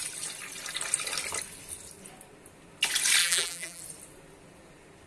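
Water being poured into a large pot of chicken gravy, in two pours: a long one at the start and a shorter one about two and a half seconds in. This is the 3 litres of water added to the pot for cooking the rice of a chicken tahari.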